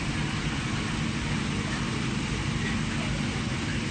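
Cakoi dough sticks deep-frying in a large fryer of hot oil, a steady sizzle over a constant low mechanical hum.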